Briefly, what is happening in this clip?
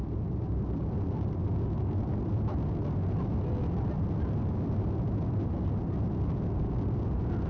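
Cabin noise of an Airbus A340-300's four CFM56 engines spooling up to take-off thrust, with the rumble of the take-off roll.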